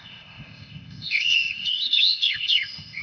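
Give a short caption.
Oriental magpie-robin singing in bouts of rich, varied whistled phrases full of quick rising and falling notes.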